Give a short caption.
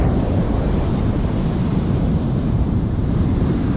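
Heavy sea surf breaking and washing up the sand in a steady loud roar, with wind rumbling on the microphone.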